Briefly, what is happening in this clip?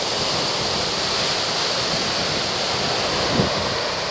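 Ocean surf breaking on a beach.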